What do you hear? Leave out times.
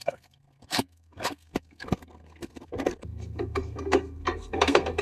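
Clattery handling noise: a run of separate sharp clicks and knocks.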